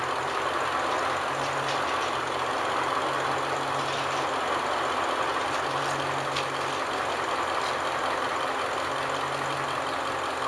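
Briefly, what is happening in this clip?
Engine idling steadily.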